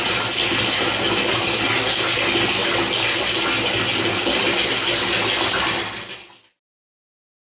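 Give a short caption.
Bath tap pouring a steady stream into a filling bathtub.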